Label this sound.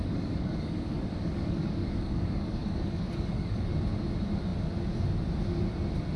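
vehicle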